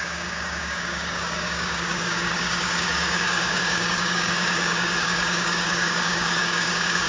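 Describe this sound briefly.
2009 Ford F-150's V8 engine idling steadily, heard up close under the open hood.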